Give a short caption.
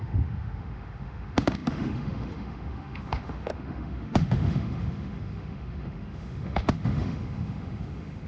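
Fireworks display.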